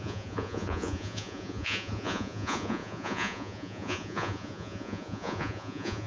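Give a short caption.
Plastic parts of a Morgan 3-in-1 vacuum cleaner being handled during assembly: scattered clicks and knocks.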